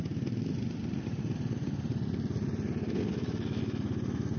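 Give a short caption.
Several trial motorcycle engines idling together in a steady low rumble, with a few short throttle blips rising and falling in pitch.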